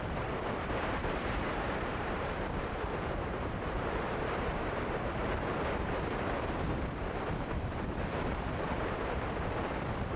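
Steady wind noise on a cyclist's camera microphone while riding fast downhill.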